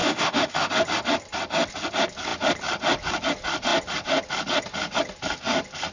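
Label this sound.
hand saw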